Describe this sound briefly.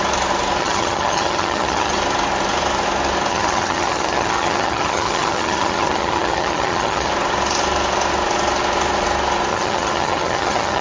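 Film projector running.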